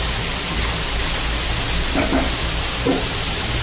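Diced bottle gourd and dry red chillies sizzling steadily in oil in a nonstick frying pan, with a couple of faint brief sounds about two and three seconds in.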